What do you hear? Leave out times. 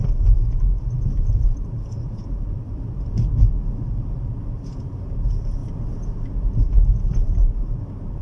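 Road noise inside a moving car's cabin: a steady low rumble of engine and tyres that swells now and then, with scattered light clicks and ticks.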